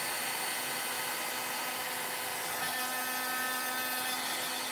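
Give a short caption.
Heat gun running steadily, blowing hot air. Something rattles inside it, which its owner takes as a worrying sign since the tool is brand new.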